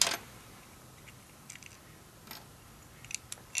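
Small metal clicks of steel shim washers being taken off a transmission shift fork and set down on a steel bench top: one sharper click just after the start, a couple of faint ticks, then a quick run of clicks near the end.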